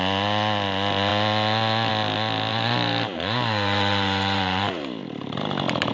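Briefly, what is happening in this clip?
Small two-stroke chainsaw cutting through the trunk of a rubber tree, its engine note wavering up and down as it labours and picks up in the cut.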